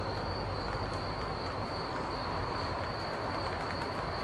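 Crickets trilling steadily in one unbroken high band over a faint background hiss.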